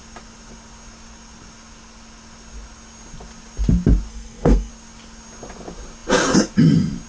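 A few sharp knocks on a wooden tabletop about halfway through, as a handheld drone controller is set down, then a man coughs twice near the end. A faint steady electrical hum runs underneath.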